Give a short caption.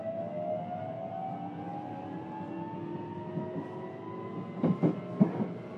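Interior running sound of a JR Kyushu 303 series electric motor car: the VVVF inverter and traction motors whine in several tones that climb steadily in pitch as the train accelerates, over rumbling wheel noise.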